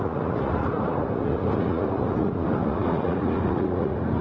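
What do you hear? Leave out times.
Twin jet engines of an Airbus A320-family airliner climbing out just after takeoff, a loud steady rushing noise at climb power.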